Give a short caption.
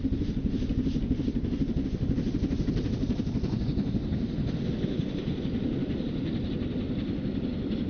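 LMS Princess Coronation Class 4-6-2 steam locomotive 6233 Duchess of Sutherland passing under steam, its exhaust beating in a quick, regular rhythm.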